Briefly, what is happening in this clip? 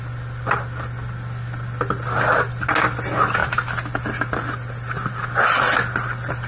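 Cardboard shipping case being opened and its sealed hobby boxes handled: scattered scrapes, rustles and knocks of cardboard against cardboard and the table.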